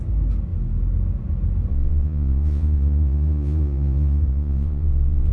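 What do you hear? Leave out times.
Cabin sound of an Alexander Dennis Enviro400 double-decker diesel bus under way.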